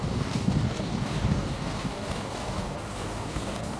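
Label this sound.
wind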